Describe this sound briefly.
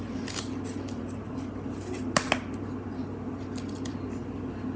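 1992-93 Stadium Club basketball trading cards being slid and flipped one by one in the hands: faint soft rustles.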